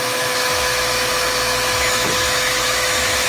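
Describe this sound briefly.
A dust extractor hums steadily while a drill bores pocket holes through a pocket-hole jig into plywood.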